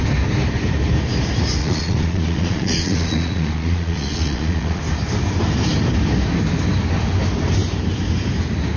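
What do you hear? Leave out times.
Freight train cars rolling past at close range: a steady heavy rumble and clatter of steel wheels on the rails.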